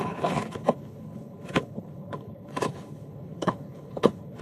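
Scissors cutting open the packing tape on a cardboard shipping box. A rasping scrape comes first, then a string of sharp clicks and taps as the blades work along the tape and knock against the cardboard.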